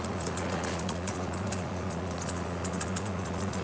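Computer keyboard being typed on: a quick, irregular run of faint key clicks over a steady low hum.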